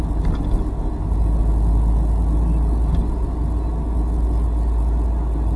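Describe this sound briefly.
A car driving, heard from inside its cabin: a steady low rumble of engine and road noise that swells louder several times.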